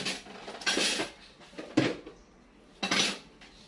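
A carrot being peeled by scraping its skin by hand without a peeler, with four short scraping strokes about a second apart.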